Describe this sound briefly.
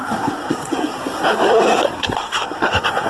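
Handling noise as statue parts are worked by hand.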